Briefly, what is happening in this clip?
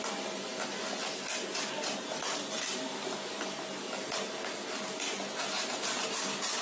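Utility knife cutting and scraping along the taped edge of a parcel, with irregular clicks and scratches.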